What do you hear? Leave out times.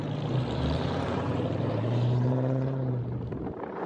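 Car engines running loud and revving, with several rising revs as cars pull away or pass.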